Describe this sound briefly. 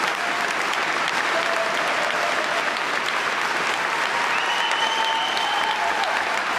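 Concert audience applauding steadily, with a few voices calling out over the clapping, at the close of an orchestral piece.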